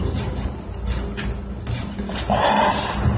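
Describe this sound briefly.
Irregular small metallic clicks and taps as a braided toilet supply line's coupling nut is threaded onto a shut-off valve and snugged up by hand.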